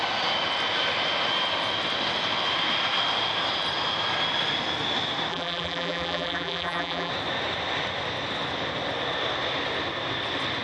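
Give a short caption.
Boeing 747-400 freighter's four turbofan engines at takeoff power during the takeoff roll.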